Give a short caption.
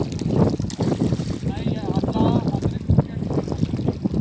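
Wind rumbling on the microphone over small waves lapping at a pebble shore, with people's voices in the background.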